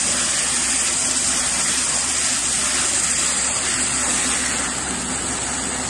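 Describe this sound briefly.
A combined hay baler and bale wrapper running: continuous mechanical noise from its motor and moving parts as it bales hay and wraps the bale in film.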